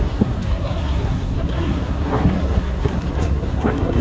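Steady low rumble of a fishing boat's engine running at idle, with wind buffeting the microphone.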